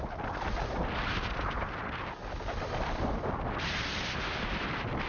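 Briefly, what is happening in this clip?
Wind rushing over the camera's microphone at skiing speed, mixed with the hiss and scrape of skis running over groomed snow; the noise swells and eases from moment to moment as the skier turns.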